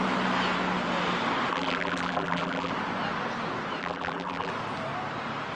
Shaftesbury Square, Belfast, UK - Shaftesbury Square-Exit Strategies Summer 2021
Recording of a major vehicle junction, traffic has significantly increased now that many establishments have reopened. Meaning, that there are many more vehicles back on the road. There are instances where you hear slight chatter from passing pedestrians.